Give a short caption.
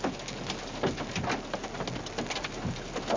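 Heavy rain and hail.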